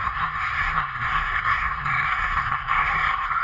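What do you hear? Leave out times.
Rally car engine heard from inside the stripped, caged cabin, running hard at high revs. Its pitch rises and falls with throttle and gear changes over a steady rush of tyre and gravel noise.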